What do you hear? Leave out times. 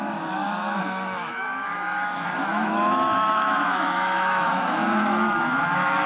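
Many Hereford calves bawling at once, overlapping moos from all sides.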